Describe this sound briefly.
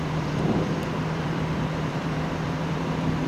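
A CP Series 5600 electric locomotive hauling a passenger train draws slowly into the station.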